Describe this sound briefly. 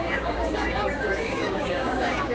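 Indistinct background chatter of several people talking at once.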